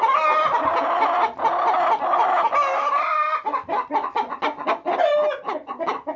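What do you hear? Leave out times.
A flock of hens clucking loudly and without pause, with a rooster crowing among them.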